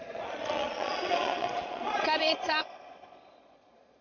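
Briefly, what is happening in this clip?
Players' and referees' voices echoing in a sports hall during a stoppage in play, with a few sharp bounces of a basketball on the wooden floor.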